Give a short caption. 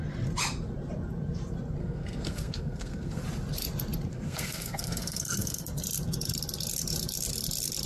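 Gao Studio Magnetic Master 2.0 haptic coin fidget, its spring-loaded detents fitted with 3 mm silicon nitride balls, being worked by hand. A few separate clicks come first.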